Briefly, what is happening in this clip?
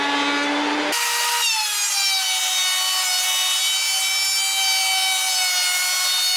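Benchtop thickness planer running and planing wooden boards, its motor whining with a loud, steady cutting noise.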